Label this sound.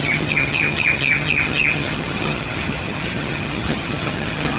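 bird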